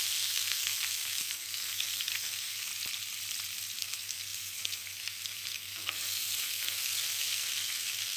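Sliced onions sizzling in hot coconut oil in an aluminium kadai, starting suddenly and loudest as they are tipped into the oil, with a few light clatters as they land, then settling into a steady sizzle.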